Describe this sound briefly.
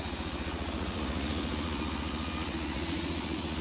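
Sawmill band saw running steadily while it cuts through a teak log: a continuous machine drone with a hiss from the blade in the wood.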